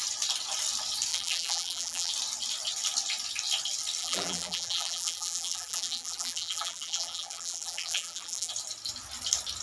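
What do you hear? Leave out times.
Shami kebabs frying in hot oil on an iron tawa: a steady sizzle with fine, irregular crackles.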